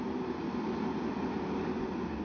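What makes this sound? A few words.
forklift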